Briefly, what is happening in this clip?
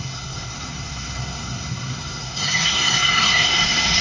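Belt sander running, with a steel axe head pressed against the abrasive belt in three long grinding passes. Each pass is a loud, steady, screeching grind.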